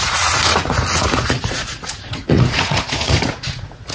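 Paper rustling and crinkling as old photo-album pages and photographs are handled and turned, with a few light clicks.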